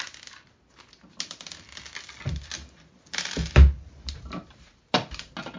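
Crinkling of a small clear plastic bag and clicking of tiny plastic toy food pieces being tipped out and handled on a hardwood floor, with a louder thump about four seconds in.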